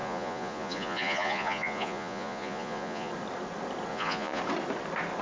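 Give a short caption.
Milk poured from a plastic jug into a tall drinking glass: faint splashing and dripping, in a few scattered spells rather than one steady stream.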